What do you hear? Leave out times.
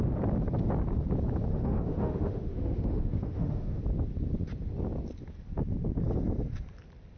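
Wind buffeting the microphone in strong gusts.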